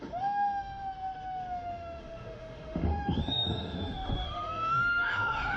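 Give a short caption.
Log flume riders screaming on the drop.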